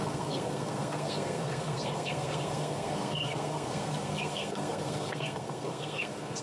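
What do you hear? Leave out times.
Small songbirds chirping: scattered short, high calls over a steady low background hum.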